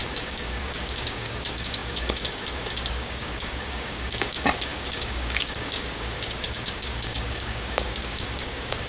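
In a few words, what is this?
clicking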